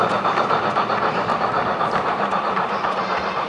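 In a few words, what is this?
model train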